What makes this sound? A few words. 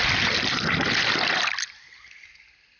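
water slide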